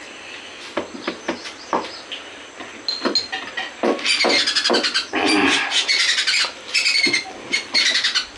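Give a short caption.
Close-miked eating sounds from hand-eating: fingers squelching and kneading rice and meat on a banana leaf, with wet mouth clicks and chewing.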